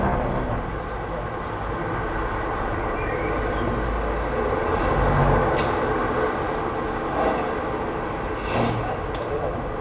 park window - inner window creaks, sand
Maribor, Slovenia, 1 June 2014